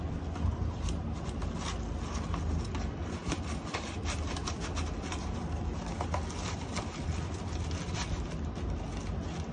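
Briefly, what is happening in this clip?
Paper crinkling and rustling as hands handle a small paper pouch and pick at its contents: an irregular run of short, crackly scratches, over a steady low hum.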